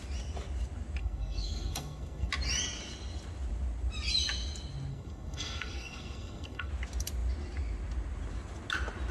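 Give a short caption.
Scattered sharp metallic clicks and clinks of a socket wrench and tools on the engine as a bolt is worked loose, with a few bird chirps in the background early on and a low steady hum underneath.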